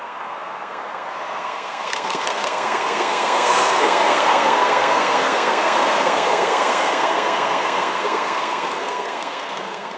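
A high-speed electric passenger train passing at speed: a rushing noise that swells to its loudest about three and a half to six and a half seconds in and then fades, with short runs of quick clicks from the wheels near the start and near the end.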